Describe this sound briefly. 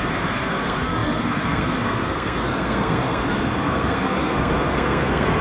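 Insect chirping, likely a cricket.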